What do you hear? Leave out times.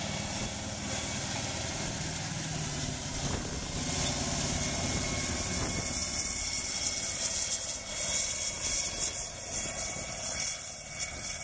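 International paddle scraper's 573 turbo diesel V8 running under load as the machine drives, puffing black smoke.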